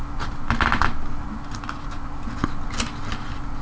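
Paper sheets being handled on a desk: a short rustle about a second in and a few scattered soft clicks, over a faint steady hum.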